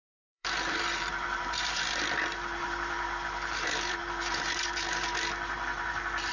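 Paoloni old-brick cleaning machine running, its spinning head of steel scraper blades and brass wire brushes humming steadily. Several times an old brick is pressed against it, giving harsh rasping scrapes as the blades grind cement mortar off the brick.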